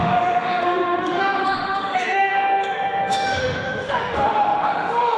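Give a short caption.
Live basketball game sound in a gymnasium hall: the ball bouncing on the hardwood, with shoes squeaking and players and spectators calling out throughout.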